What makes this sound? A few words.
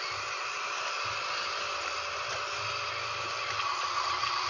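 RC truck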